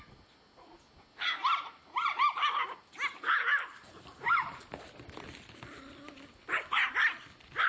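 Small dogs, papillons, barking in quick high-pitched runs. The barking starts about a second in, pauses briefly past the middle, and picks up again near the end.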